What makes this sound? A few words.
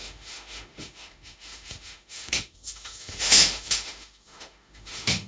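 wood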